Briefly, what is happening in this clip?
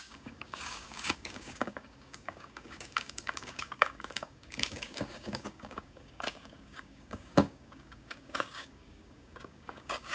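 Plastic and paper toy packaging being torn open and crinkled by hand.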